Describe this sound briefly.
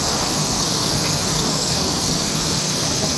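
Steady high-pitched insect chorus with a low hum underneath.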